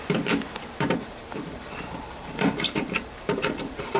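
Scattered sharp clicks and knocks of hands handling a wire and a plastic time switch's screw terminals. The loudest clicks come about two and a half seconds in and near the end.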